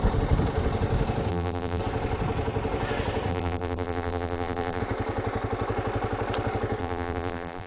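Motorcycle engine running at low revs with an even pulsing beat as the bike rolls slowly over grass; the engine sound stops about seven and a half seconds in.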